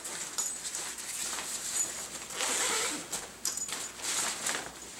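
The zipper along the bottom pocket of a fabric float tube being pulled open in several long zips, with the fabric rustling as it is handled.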